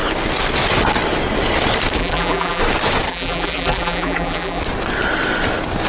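Black plastic garbage-bag hood crinkling and rustling, with the strongest rustles about one, two and three to four seconds in. Breathing can be heard inside the hood.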